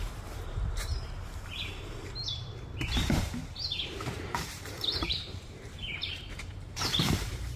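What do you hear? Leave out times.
Woodland birds chirping over and over in short high calls, with several sharp snaps or knocks among them.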